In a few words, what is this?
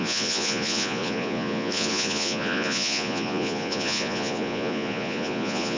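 plastic packaging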